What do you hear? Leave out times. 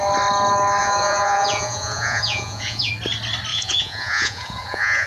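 Birds chirping and calling over and over in short clipped notes, some with quick downward sweeps.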